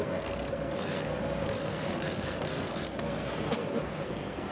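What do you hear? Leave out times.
Boat engine running with a steady hum under wind buffeting the microphone and the wash of the sea.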